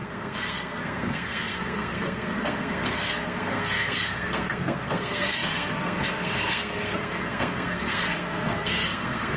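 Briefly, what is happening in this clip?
POSCH SmartCut automatic firewood saw at work.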